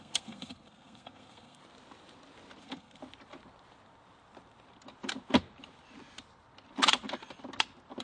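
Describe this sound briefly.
Scattered clicks, knocks and clatter of a hard-shell rooftop tent being set up: its telescoping aluminium ladder and shell hardware being handled.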